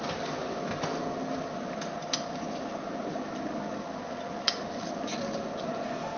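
Scissors snipping the stems of potted herbs: a few short, sharp snips spread out, the loudest about four and a half seconds in.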